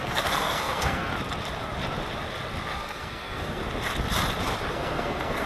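Wind noise buffeting the microphone while a mountain bike rides over shingle and sand, its tyres crunching over the stones with a few sharper knocks, around a second in and again after four seconds.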